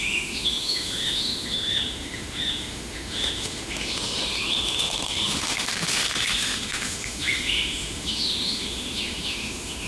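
Birds chirping and singing in short repeated phrases over a steady outdoor background hiss. About four and a half to six and a half seconds in, there is a flurry of sharp clicks.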